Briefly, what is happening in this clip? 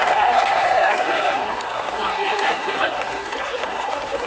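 Football stadium crowd cheering and applauding a goal.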